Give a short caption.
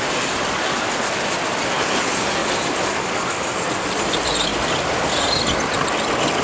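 Standard Gauge tinplate toy train running on three-rail track: a steady rolling rattle of wheels and motor, with a few brief high squeaks.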